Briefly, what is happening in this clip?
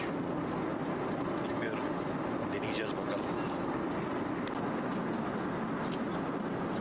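Jet airliner cabin noise in cruise flight: a loud, steady, deep rushing roar that does not change.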